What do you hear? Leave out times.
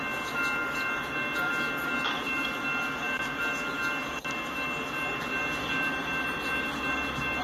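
Railroad grade-crossing warning bell ringing steadily with the gates down, over a continuous rumbling noise of rail vehicles and traffic.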